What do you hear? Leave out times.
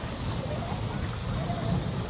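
Water rushing and splashing through a water-park tube slide and the spray pool, water dashing close against the microphone.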